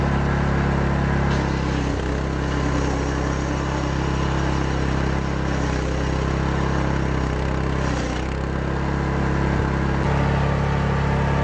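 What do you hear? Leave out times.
Engine of a powered saw running steadily while ripping timber, its note shifting a few times as the load changes.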